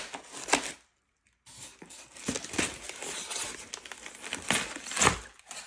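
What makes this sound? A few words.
packaging, glass jar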